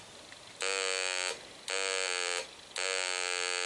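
A homebrew 555-timer VCO, an audible tuning indicator wired across a resistive antenna bridge's meter, sounds a steady buzzy tone in four bursts with short silent gaps between them as carrier is applied. The tone means the antenna coupler is not quite tuned up: the bridge is still showing a reading rather than a null.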